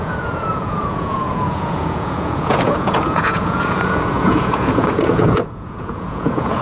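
The 2003 Chevrolet Astro van's 4.3-litre V6 idling steadily, heard from inside the cabin, with a faint tone that slowly falls and then rises again. There are a few small clicks from handling midway, and a sharp knock about five and a half seconds in that is the loudest sound.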